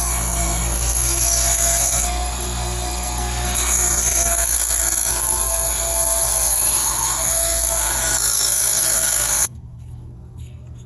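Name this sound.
buffing wheel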